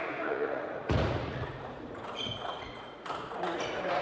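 Table tennis rally: the ball clicking off the paddles and the table in quick succession, with a sharp thump about a second in and a couple of short high squeaks among the later hits.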